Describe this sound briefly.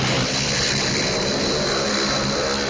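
Several small racing engines running hard together on a dirt flat-track oval, their notes rising and falling as they race through a turn.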